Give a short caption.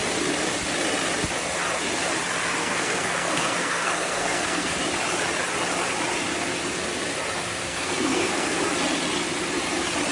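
Pressure washer running steadily, its high-pressure water jet hissing and spattering against vinyl house siding; the spray sound shifts as the jet moves across the wall.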